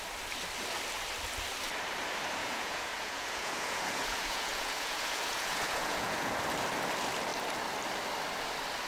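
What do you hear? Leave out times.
Small waves washing onto a beach, a steady rushing noise that shifts in level a few times.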